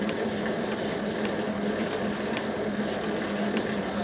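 Upper-body arm ergometer being hand-cranked: a steady whirring hum from its flywheel that swells and fades regularly, with faint clicks about every half second.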